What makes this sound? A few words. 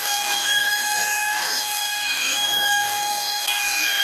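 router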